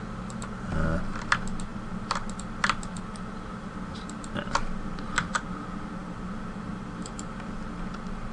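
Irregular computer keyboard key presses and mouse clicks, scattered singly and in small groups, over a steady low hum.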